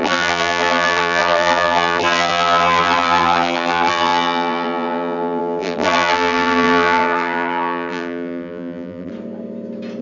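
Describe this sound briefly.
Church bells played by hand from a lever keyboard, in a bell concert: quick successive strikes of several tuned bells at different pitches, ringing over one another.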